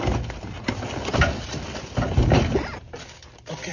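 Cardboard snack boxes being shoved and shuffled into the storage compartment under a vending machine's shelves, making irregular knocks and scrapes. The loudest come about one and a half and two and a half seconds in.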